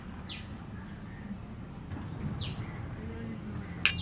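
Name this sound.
cookware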